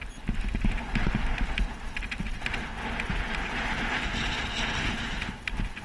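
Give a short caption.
Riding a road bike, heard through a helmet-mounted GoPro's microphone.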